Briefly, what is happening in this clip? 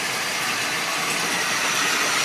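Model railway train running on its track: a steady rattling whir of motor and wheels on the rails.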